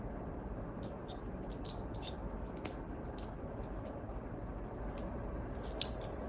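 Metal link watch band clinking and clicking faintly as it is handled and fastened on the wrist, with one sharper click about two and a half seconds in and a smaller one about five and a half seconds in.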